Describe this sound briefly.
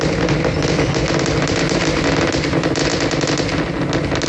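Super Heavy booster's 33 Raptor engines climbing away, heard from the ground as a steady rumble full of rapid, irregular crackling.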